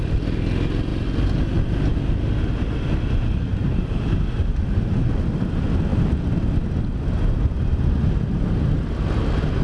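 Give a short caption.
Harley-Davidson XL883C Sportster's 883 cc air-cooled V-twin engine running steadily while the bike is ridden at road speed, with road noise over the microphone.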